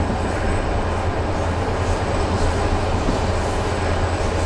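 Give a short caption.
Running noise of a moving passenger train, heard inside the carriage: a steady low hum under an even rumble.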